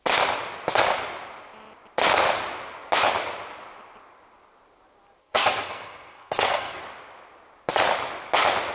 Schiessplatz im Reinhardswald, leichter Sommerregen und mein Telefon
gemeindefreies Gebiet, Germany